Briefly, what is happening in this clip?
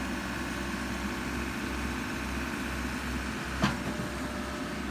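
Caterpillar 426 backhoe loader's diesel engine running steadily while the backhoe boom and bucket are worked, with a few sharp clunks.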